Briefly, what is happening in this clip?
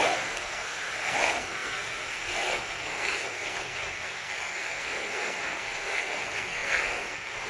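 Garden hose shower nozzle spraying water: a steady hiss.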